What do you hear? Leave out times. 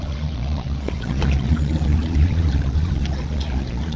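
Shallow creek rippling over a stony bed.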